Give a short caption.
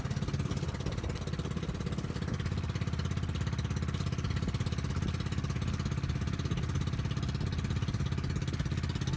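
Engine of a small outrigger fishing boat running steadily at cruising speed, a constant low hum.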